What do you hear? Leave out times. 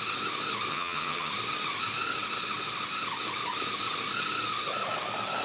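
Knocks and clatter as an electric food chopper is loaded and put together.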